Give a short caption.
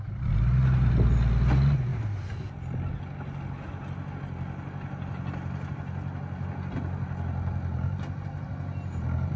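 Diesel engine of a small Komatsu crawler bulldozer working, revving up and dropping back several times as the load comes on and off.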